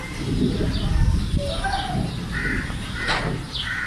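Birds calling: a string of short high chirps, with a few harsher, lower calls, over a steady low rumble.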